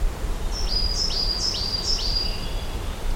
Birds and wind in beech forest.
MixPre3 II with Lom Uši Pro.